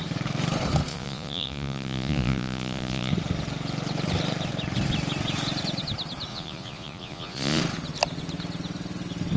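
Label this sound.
ATV engine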